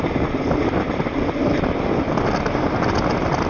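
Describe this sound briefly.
Steady rush of wind and rolling road noise from a pedal go-kart with hard plastic wheels running fast downhill on asphalt.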